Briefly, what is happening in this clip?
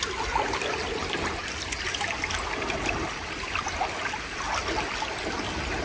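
Shallow forest stream trickling steadily over stones and gravel.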